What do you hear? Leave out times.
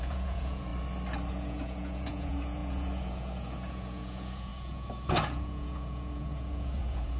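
Doosan wheeled excavator's diesel engine running steadily as the machine digs, its note shifting as it works. Sharp metallic clanks and knocks come now and then.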